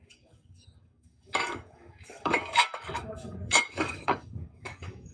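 Glassware and ceramic dishes clinking and knocking together as they are handled, a run of sharp clinks with short ringing from about a second in until near the end.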